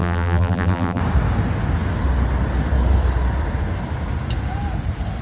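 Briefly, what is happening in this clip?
Road traffic ambience recorded on a smartphone's own microphone: a steady low rumble of passing cars.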